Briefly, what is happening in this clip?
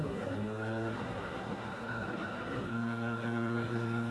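Steady hum of an electric motor running at constant speed.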